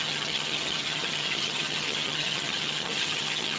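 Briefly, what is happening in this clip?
A pot of water boiling: a steady bubbling hiss.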